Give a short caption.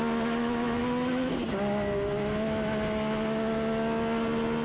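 Yamaha Viper snowmobile's 1050 engine, swapped into a side-by-side, pulling hard under load as the vehicle runs down a trail. Its note climbs slowly.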